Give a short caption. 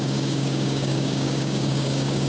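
Steady drone of a light aircraft in flight: a constant engine and propeller hum over a rushing of air, unchanging throughout.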